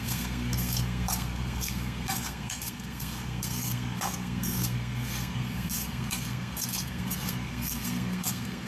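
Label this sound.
spoon and bowl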